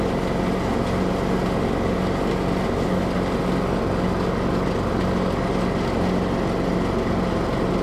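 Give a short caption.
TroyBilt riding lawn mower engine running steadily at a constant speed as the mower drives across grass.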